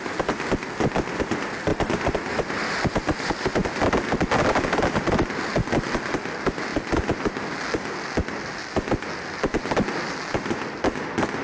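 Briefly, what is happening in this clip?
Fireworks display.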